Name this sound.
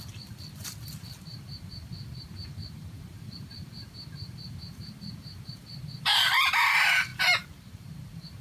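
rooster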